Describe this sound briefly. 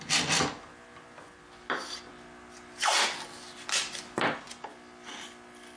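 Blue painter's tape pulled off the roll in several short rips, mixed with sharp taps as the tape and a small wooden moulding piece are handled on a cutting board. A faint steady hum runs underneath.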